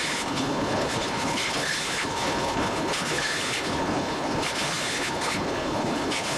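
Loud, steady cabin noise of an AC-130 gunship in flight: its four turboprop engines drone with a faint steady whine, and loose gear rattles and clanks now and then.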